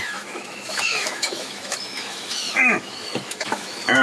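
Birds chirping in short high notes a few times, with one louder falling call about three seconds in.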